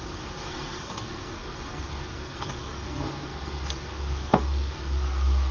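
A few faint computer keyboard and mouse clicks, with one sharper click a little after halfway. Under them a low rumble builds from about one and a half seconds in.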